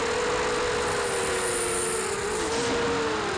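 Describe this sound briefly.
FPV quadcopter's brushless motors and propellers whining, picked up by its onboard camera. The pitch holds steady.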